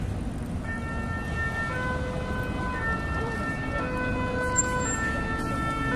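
Two-tone emergency vehicle siren alternating between two notes about once a second, starting about half a second in and slowly growing louder over street traffic noise. A short sharp click about four and a half seconds in.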